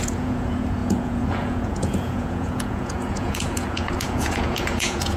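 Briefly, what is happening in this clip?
Scissors snipping open a vacuum-sealed plastic egg packet.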